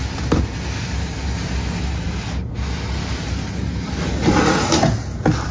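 Cardboard sliding and scraping as a robot vacuum's retail box is drawn up out of its corrugated shipping carton, faint throughout, with a short tap less than half a second in and a louder scrape near the end.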